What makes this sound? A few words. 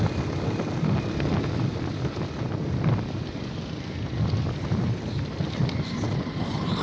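motorcycle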